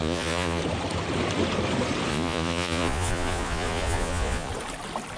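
Water washing along the hull of a pedal-drive fishing kayak under way, a steady rush that eases off near the end.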